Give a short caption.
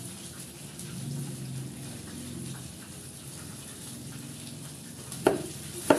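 A cleaver chopping bamboo shoots on a thick wooden chopping block.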